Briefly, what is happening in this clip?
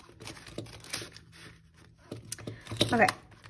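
Paper banknotes rustling and a clear plastic cash envelope crinkling as bills are handled and slipped inside, in a few short bursts.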